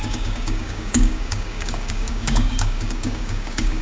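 Computer keyboard typing: a run of quick, irregular keystrokes as a password is typed in and then typed again to confirm it.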